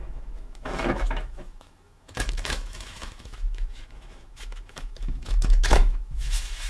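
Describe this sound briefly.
A deck of large oracle cards being shuffled by hand: runs of quick papery clicks and slaps.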